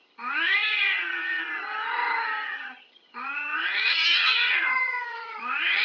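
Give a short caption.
Two domestic cats caterwauling at each other in a face-off before a fight: long, drawn-out yowls that rise and fall in pitch, one after another with short gaps, coming thicker and closer together later on.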